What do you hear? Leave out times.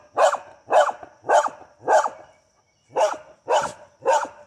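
Dog barking at a chipmunk gone to ground in a burrow at the foot of a tree.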